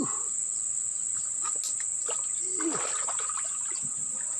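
Steady, high-pitched drone of insects such as crickets or cicadas. Two short low sounds that drop in pitch break in, one at the start and one about three seconds in, and there is a sharp click a little before two seconds.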